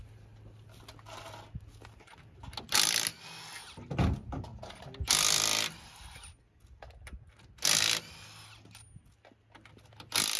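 Impact wrench on a rally car's wheel nuts during a tyre change: four short bursts, each under a second, the longest about halfway through, with small clanks of the wheel and tools between.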